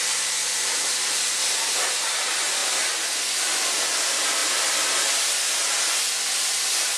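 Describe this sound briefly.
A paintbrush dabbing paint stripper onto the sheet-steel underside of a car decklid, with a few faint taps.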